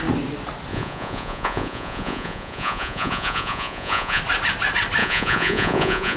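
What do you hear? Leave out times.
A cloth rag scrubbing oil paint over a stretched canvas in quick back-and-forth strokes.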